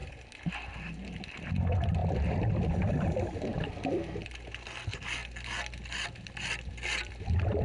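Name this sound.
scuba bubbles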